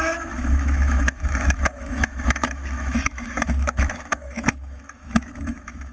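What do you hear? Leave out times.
Wind buffeting the microphone of a bike-mounted camera as a mountain bike rides a bumpy dirt singletrack, a deep rumble mixed with rattles and knocks from the bike over the ground.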